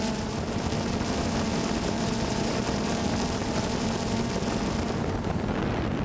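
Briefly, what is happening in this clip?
Quadcopter drone's motors and propellers buzzing steadily, with a constant hiss of rushing air.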